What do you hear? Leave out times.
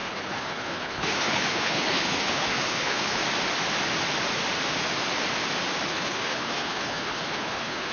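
A steady outdoor rush of noise.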